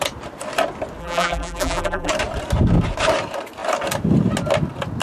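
Scissors snipping through the thin plastic of a milk bottle: a quick run of short crisp cuts, about two or three a second.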